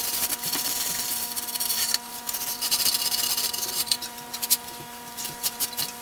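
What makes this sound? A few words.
rubbing wood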